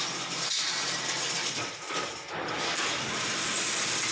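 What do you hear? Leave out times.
Automatic chain link fence weaving machine running.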